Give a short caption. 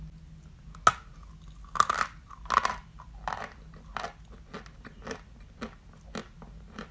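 A person biting and chewing a block of Barsuk chalk: sharp crunches as pieces snap off.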